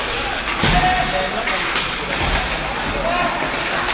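Ice hockey rink sound during live play: a steady hiss of skates on ice with a few faint knocks of sticks and puck, and faint distant shouts.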